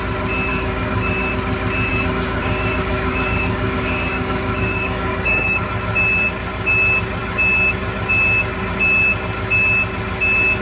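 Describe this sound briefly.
Grove GMK5130 mobile crane's diesel engine running steadily while the telescopic boom is being extended, heard inside the operator's cab.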